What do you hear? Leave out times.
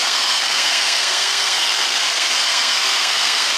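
Steady rushing noise on the flight deck of a Boeing 737-800 in flight: airflow over the nose and windshield mixed with the cabin air-conditioning, holding a constant level.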